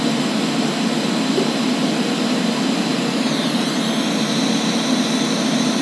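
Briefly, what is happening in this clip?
Low steady hum with a couple of clicks.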